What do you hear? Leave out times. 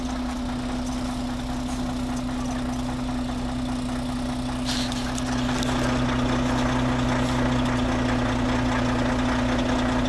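Diesel truck engine pulling a loaded low-loader.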